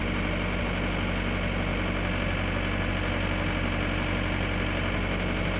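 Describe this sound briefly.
John Deere 317 skid steer's diesel engine running steadily at an even speed while the machine works its loader forks.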